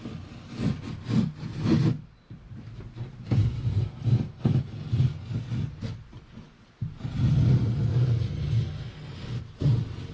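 Fiberglass cloth being cut with a knife at a wooden kayak's cockpit opening, and the cut piece being pulled free, crinkling and rubbing against the deck in irregular bursts.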